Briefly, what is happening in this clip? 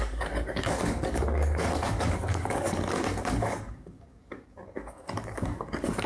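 Packing tape being peeled and torn off a cardboard shipping box.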